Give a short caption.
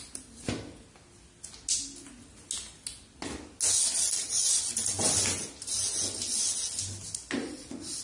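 Kittens pouncing at a wand toy: short scratchy rustles and taps.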